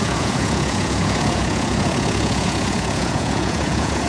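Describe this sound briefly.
Engines of a small propeller airplane with two propellers mounted back to back, idling steadily on the ground.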